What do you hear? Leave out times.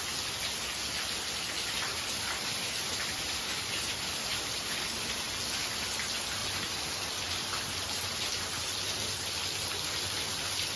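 Heavy downpour: a dense, steady hiss of rain with countless fine drop ticks, falling on a flooded concrete yard and clay-tile roofs, with water streaming off the roof edges.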